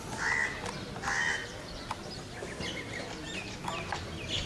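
Birds calling: two short, harsh calls about a second apart, then scattered faint high chirps. A single sharp click sounds near the end.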